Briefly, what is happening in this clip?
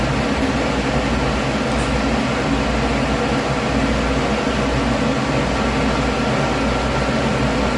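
Steady low mechanical hum of room background noise.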